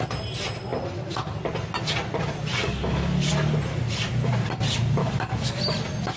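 Butcher's knife cutting mutton on a wooden log chopping block, the blade knocking against the wood in sharp, irregular taps about once a second, over a steady low background hum.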